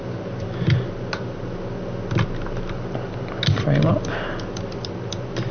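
Scattered, irregular clicks of a computer keyboard and mouse being operated, with a brief low hum of a voice about four seconds in.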